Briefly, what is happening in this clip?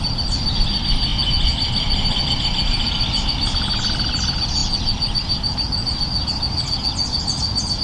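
Natural wetland ambience: a steady high-pitched insect trill, scattered bird chirps and a low wind rumble.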